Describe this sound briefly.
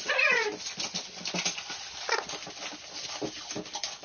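Blue protective plastic film being peeled by hand off marble-pattern almari door panels: a faint, continuous crackling rustle of the film coming away.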